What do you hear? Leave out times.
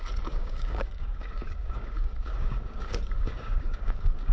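Water splashing and rushing close around a surfboard as a small wave is paddled for, ridden through whitewater and washes into the shallows.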